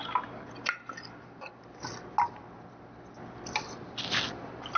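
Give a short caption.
Wooden kindling sticks clacking and knocking against one another as they are picked from a pile and stacked into a crib in a wood stove's firebox. There are a few rustles of the crumpled newspaper lining its floor.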